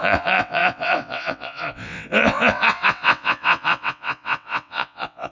Sound effects > Human sounds and actions
evil male laugh
Recorded with Rode NT1-A Pirate male laugh maybe drunk?
laugh, male, evil